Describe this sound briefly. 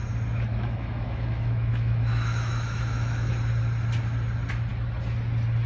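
Amtrak Adirondack passenger cars rolling past.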